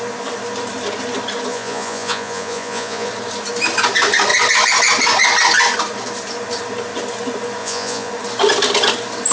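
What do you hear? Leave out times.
Hand-scrubbing, rubbing and the odd clatter inside a commercial ice machine's stainless-steel bin as it is wiped clean, over a steady electrical hum.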